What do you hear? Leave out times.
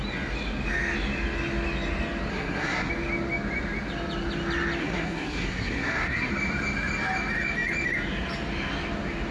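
Birds calling in a dawn chorus.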